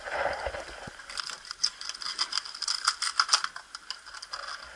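A knife point cracking and prying into a sea urchin's shell: a run of rapid, irregular clicking and crackling.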